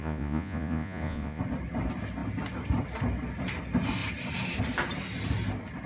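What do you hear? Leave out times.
Primus P6 commercial front-loading washing machine's drum turning, tumbling laundry in sudsy water during a 95°C boil wash: a low motor-and-drum rumble with sloshing and irregular knocks.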